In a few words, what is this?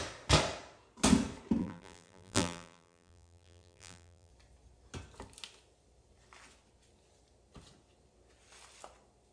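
pressure cooker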